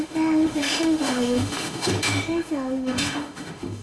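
Painted metal parts of a rice mill frame clanking and clattering against each other inside a cardboard box as they are handled, with several sharp knocks, the loudest about two seconds in.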